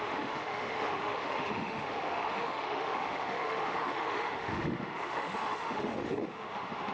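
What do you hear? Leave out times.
Passenger coaches of an electric-hauled Indian Railways train passing close at about 57 km/h.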